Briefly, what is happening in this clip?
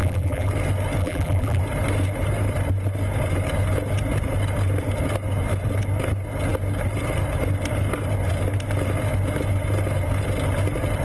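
A steady, loud low rumble of wind and road vibration, picked up by a seat-post-mounted GoPro Hero 2 in its housing as the bicycle rolls along pavement.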